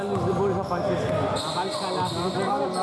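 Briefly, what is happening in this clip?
A basketball bouncing on a hardwood court during a game, with players' voices calling out, all echoing in a large sports hall.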